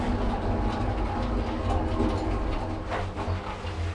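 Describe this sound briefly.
Inground hydraulic passenger lift in operation: a steady hum from the machinery while the car travels.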